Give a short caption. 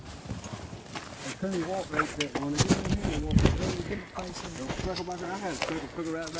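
Coonhounds whining and yelping in wavering, high-pitched calls as they are cast out on the hunt.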